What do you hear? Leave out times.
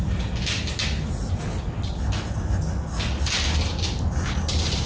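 Thick-lead pencil scratching on paper in short, irregular strokes as outlines are drawn, over a faint low hum.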